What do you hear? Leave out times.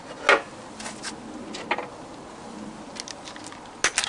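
Plastic alarm-box parts and a bagged bundle of fittings being handled and set down on a table: scattered light clicks, knocks and rustles.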